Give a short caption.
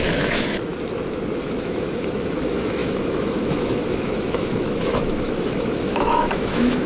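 Beef sizzling and spitting in a hot Trangia frying pan alongside onions, garlic and asparagus, with occasional clicks of metal tongs against the pan.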